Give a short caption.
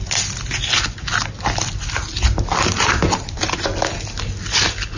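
Hands kneading, squeezing and stretching glossy slime mixed with crumbled eyeshadow powder.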